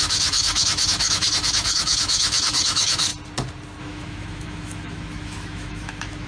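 Rapid back-and-forth hand sanding of a styrene plastic model-kit part with a sanding stick, taking down the lugs that spoil the fit. It stops about three seconds in and is followed by a single light knock as the tool is set down.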